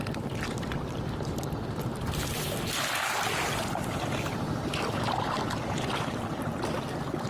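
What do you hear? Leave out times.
Water splashing as a cast net is thrown into shallow river water.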